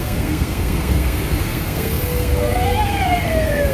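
A siren giving one slow wail: a held tone about two seconds in that climbs, peaks about a second later and slides back down. It sounds over the steady low rumble of idling buses and cars in stopped traffic.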